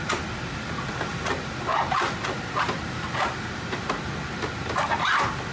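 Hard 3D-printed plastic parts of a jet engine nacelle model being handled: a string of light clicks and knocks with a short scraping rub, the sharpest knock near the end.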